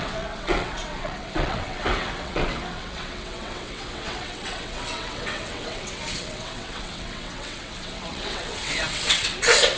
沙鹿公有零售市場, Shalu Dist., Taichung City - the indoor markets
walking in the indoor markets